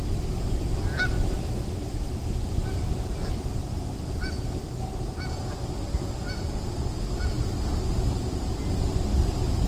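Geese honking: a string of short calls, repeated roughly every second, over a steady low rumble in the background.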